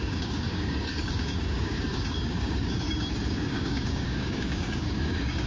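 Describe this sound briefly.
Coal hopper cars of a CSX freight train rolling past at a grade crossing, with a steady rumble and the clickety-clack of wheels over the rail joints.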